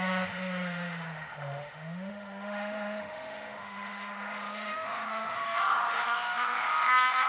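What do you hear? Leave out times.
Rally car engine being driven hard.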